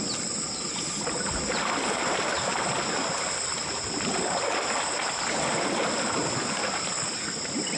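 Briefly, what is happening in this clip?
Insects buzzing steadily as two unbroken high tones.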